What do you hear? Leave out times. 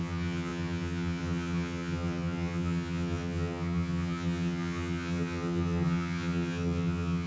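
Exhaust of a 680 hp, 454-cubic-inch V8 in a GMMG-built 2002 Trans Am convertible.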